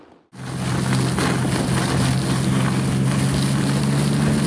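Snowmobile engine running steadily at speed while towing a sled over snow: a low, even drone under a loud hiss of wind. It comes in suddenly under half a second in, after a short, quieter stretch.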